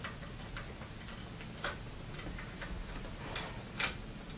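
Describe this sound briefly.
Small irregular clicks and taps of bicycle V-brake hardware being handled: a brake pad's post, spacers, washers and nut tapping against the brake arm as the pad is fitted.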